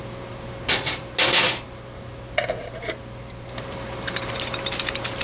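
A spoon knocking and clinking against a small glass bowl and a glass jar, a few sharp knocks with the loudest about one and a half seconds in and a short ringing clink near the middle, followed by a run of light ticking clicks.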